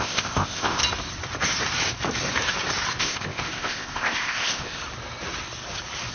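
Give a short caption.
Irregular rubbing, scuffing and light knocks of hands and a rag working over a new brake rotor, wiping off its anti-rust shipping oil.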